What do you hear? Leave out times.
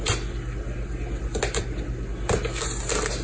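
Thick pomelo pith being torn off the fruit by hand: irregular tearing, with sharp snaps scattered through.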